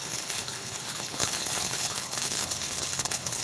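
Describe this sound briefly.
Wire-feed welder arc crackling and sputtering steadily with a constant stream of small pops as a bead is laid, throwing a lot of spatter.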